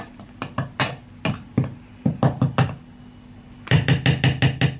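A metal spoon scraping and clicking against the plastic bowl of a food chopper holding spice paste. Near the end a fast, even clatter of about five knocks a second starts over a low hum.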